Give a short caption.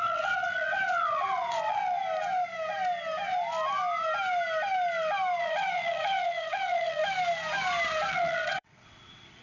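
Police vehicle sirens.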